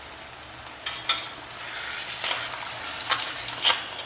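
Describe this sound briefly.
Onion-tomato masala sizzling as it fries down in chicken stock in a hammered metal kadai over a high gas flame, while a metal spatula stirs and scrapes the pan.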